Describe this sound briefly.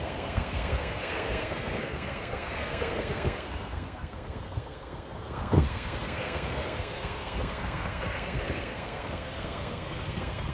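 Ocean surf washing onto the beach, with wind buffeting the microphone in a low rumble.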